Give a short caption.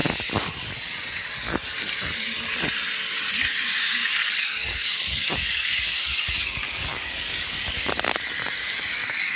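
N-gauge model trains running on the layout's track, a B Train Shorty HSOR-100 railcar and a freight train: the steady whine of small electric motors and wheels on rails, with many irregular clicks.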